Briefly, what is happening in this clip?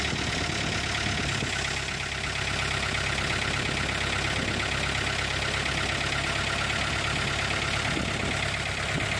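Ford 5600 tractor's four-cylinder diesel engine idling steadily.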